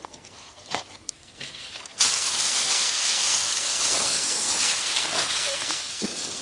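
Foil survival blanket crinkling loudly as it is lifted and spread out. The harsh rustle starts suddenly about two seconds in and fades near the end, after a few faint clicks of handling.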